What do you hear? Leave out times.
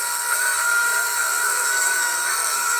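7x14 mini lathe running with a four-jaw chuck while facing aluminium square stock: a steady machine whine with a low motor hum.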